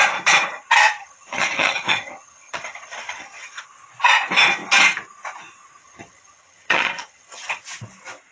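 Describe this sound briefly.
Kitchenware clattering: dishes, pots and utensils knocked and set down in an irregular series of short clatters and knocks.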